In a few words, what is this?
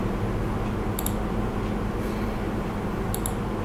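computer mouse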